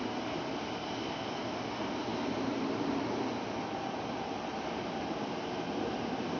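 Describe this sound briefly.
Tokyo Metro 07 series subway train running between stations, heard from inside the car.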